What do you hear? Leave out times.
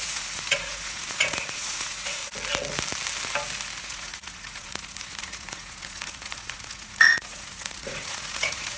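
Rice sizzling as it stir-fries in a wok, with a metal spatula scraping and clinking against the pan as it tosses the rice. Sharp clanks come now and then.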